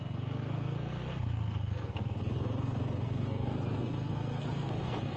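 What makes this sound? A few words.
vehicle engine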